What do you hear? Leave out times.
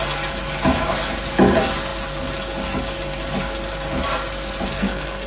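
Paratha sizzling in oil and ghee in a hot nonstick frying pan while a spatula presses it down and turns it, with a few soft knocks and scrapes of the spatula against the pan.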